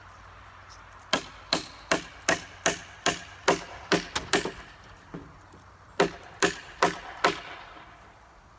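Hammer driving nails into a wooden wall frame: a run of about ten ringing blows, a short pause, then four more.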